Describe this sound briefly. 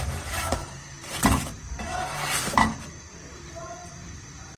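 Spatula tongs scraping and tapping against a nonstick frying pan as small cooked flatbreads are lifted off it, with a few sharp clicks of the utensil on the pan.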